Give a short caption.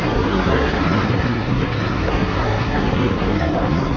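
Wind rushing and buffeting over the microphone of a camera on a moving motorcycle, with engine and road noise underneath.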